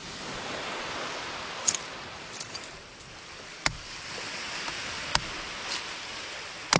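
Machete chopping into the husk of a green coconut: a lighter knock about one and a half seconds in, then four sharp whacks roughly a second and a half apart, over a steady wash of surf and wind.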